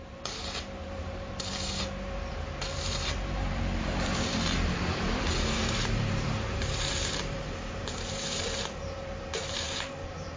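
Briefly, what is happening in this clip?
Stick (arc) welding on a steel motorcycle frame.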